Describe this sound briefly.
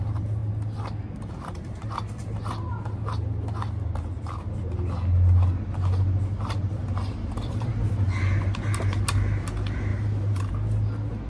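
A pet brush raking through a husky puppy's thick fur in a run of short scratchy strokes, over a steady low hum.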